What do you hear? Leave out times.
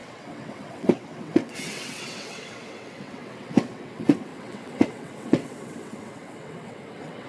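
British Rail Class 321 electric multiple unit running slowly into a terminal platform. Its wheels click over a rail joint in four pairs.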